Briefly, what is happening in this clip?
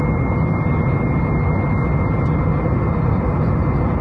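Airbus A319's CFM56 turbofan engines and airflow heard inside the cabin during the climb.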